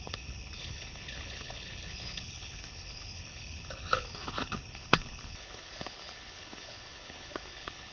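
Crickets trilling steadily in the background, with a few light clicks and knocks of handling in the middle, the sharpest about five seconds in.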